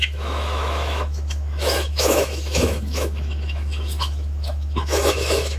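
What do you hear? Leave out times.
Mukbang eating sounds from noodles in soup.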